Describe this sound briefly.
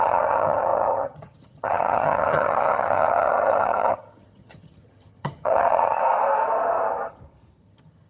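Recorded dinosaur roars played through the walking T-rex costume's small built-in speaker.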